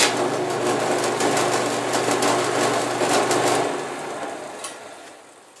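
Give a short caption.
Excalibur II scroll saw running steadily with a fast ticking from the blade stroke.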